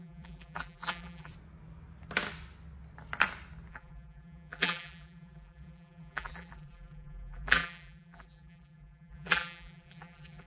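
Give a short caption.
Solid linden-wood balls knocking against a wooden spoon, a wooden bowl and wooden cups as they are scooped and set in one by one.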